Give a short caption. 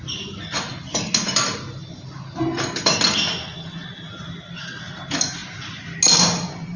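Metal kitchen tap parts, a brass spindle and chrome fittings, clinking and scraping as they are handled and fitted. The clinks come irregularly.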